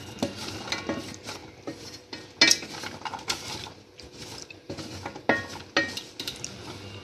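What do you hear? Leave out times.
Boiled peanuts in their shells being stirred with a wooden spatula in a stainless steel pan: an irregular rattle and scrape of shells against the metal, with scattered sharper knocks.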